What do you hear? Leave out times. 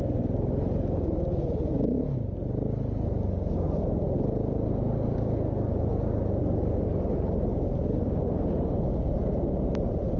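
Single-cylinder engine of a KTM 690 Enduro R, breathing through a Wings exhaust with the large dB killer, pulling off-road under constantly changing throttle, its pitch rising and falling.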